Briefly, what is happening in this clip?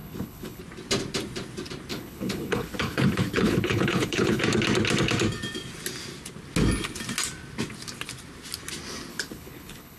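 Metal parts of a Vespa PX engine case clicking and tapping as the two crankcase halves are fitted together by hand.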